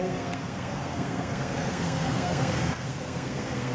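Steady rushing background noise of a large airport terminal concourse, with faint distant voices.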